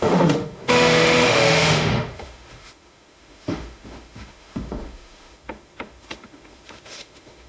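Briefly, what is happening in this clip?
Knocks, taps and rustling from hands working cable along a wood-framed wall.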